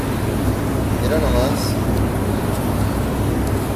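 A steady low rumble, with a person's voice briefly in the background about one and a half seconds in.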